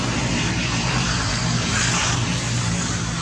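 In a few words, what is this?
engine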